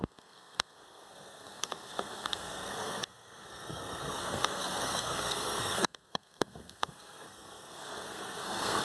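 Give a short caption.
Heavy tropical-storm rain pouring down, a steady rush that swells and eases in waves, with a few sharp taps. The sound cuts out abruptly for a moment several times.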